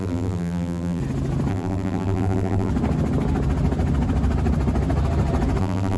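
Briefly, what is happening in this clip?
Helicopter engine and rotor running loud and steady, heard from inside the cabin as it descends to land on a grass field.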